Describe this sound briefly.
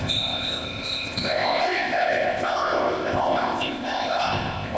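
A basketball being dribbled on a hardwood gym floor, the bounces echoing in a large hall.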